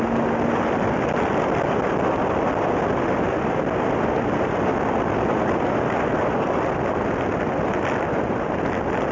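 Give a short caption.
Car engine accelerating, its pitch rising steadily.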